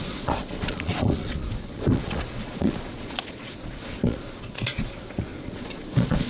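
Footsteps of leather boots on a wooden floor, irregular dull thumps with small knocks and clicks of things being handled.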